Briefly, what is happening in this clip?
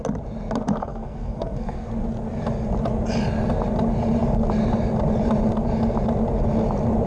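Wind noise and tyre rumble from a bicycle rolling along a paved road, heard through a handlebar-mounted camera, with scattered sharp knocks from bumps and cracks in the pavement.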